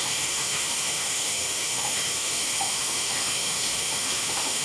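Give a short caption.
Steady hiss of water running from a tap into a bathtub.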